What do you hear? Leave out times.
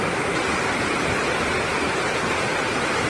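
Heavy rainstorm with floodwater running across the street.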